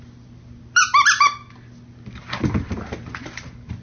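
A squeaky panda dog toy squeaked three times in quick succession, followed by a puppy's claws pattering on a hardwood floor as it runs off.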